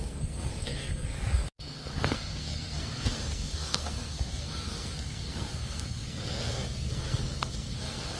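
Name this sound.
footsteps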